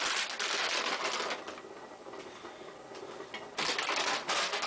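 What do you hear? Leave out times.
Crinkly rustling and rattling of a plastic food bag as handfuls of raisins are scooped out and tossed into a steel mixing bowl.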